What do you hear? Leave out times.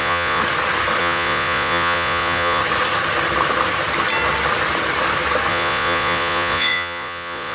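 Onion-and-spice masala frying in oil in a wok as it is stirred: a steady sizzling and bubbling.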